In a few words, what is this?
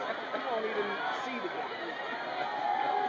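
crowd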